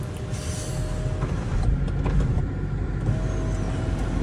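Car interior noise while driving: a steady low engine and road rumble heard from inside the cabin, with a faint steady whine that comes in twice.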